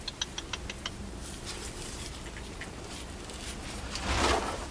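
Tarps rustling, with one loud rush about four and a half seconds in and a quick run of light ticks near the start.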